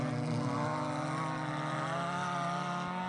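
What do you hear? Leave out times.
Several enduro race cars' engines running hard around a dirt track, their overlapping engine notes rising and falling as the cars accelerate and lift.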